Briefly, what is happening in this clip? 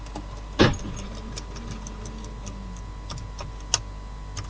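Keys of a Toshiba Satellite L650 laptop's newly fitted keyboard pressed one by one to test them: sparse clicks.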